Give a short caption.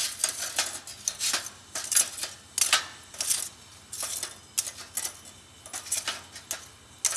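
Metal tongs clinking and scraping against lumps of charcoal and the sides of a metal can on a gas ring burner, in irregular clatters, as the charcoal is turned to catch on the flame. Under it runs the steady low rush of the burner.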